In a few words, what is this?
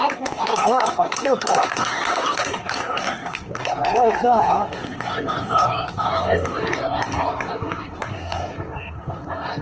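crowd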